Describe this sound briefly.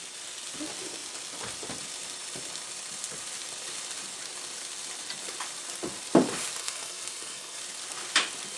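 Steady sizzling hiss of food cooking on the stove, with a few sharp knocks and clicks as garlic is cut over the pot of beans.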